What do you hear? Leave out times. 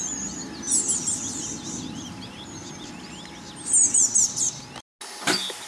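Small songbird singing.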